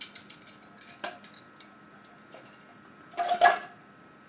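Small metal engine parts clinking against a stainless-steel bowl as they are picked out of a cleaning bath: a run of light clicks, then a louder clatter about three and a half seconds in.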